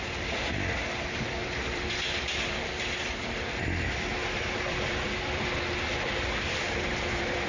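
Heavy water gushing out of an overwhelmed rain downspout and splashing, a steady rushing noise after a downpour. A faint steady hum runs underneath, with two sharp clicks about a third of the way in.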